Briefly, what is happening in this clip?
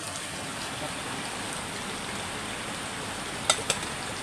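Small wood fire crackling steadily under a hanging cooking pot.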